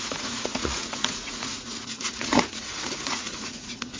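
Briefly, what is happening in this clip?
Blocks of gym chalk crunching and crumbling as they are squeezed and broken apart in the hands, a dense crackle with a few sharper cracks. A steady low hum runs underneath.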